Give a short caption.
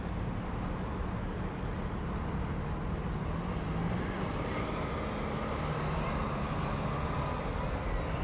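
Steady rumble of road traffic.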